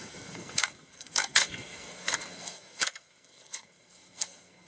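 A garden hoe chopping into soil and weeds: a series of sharp, irregular strikes, about two a second, softer after about three seconds in.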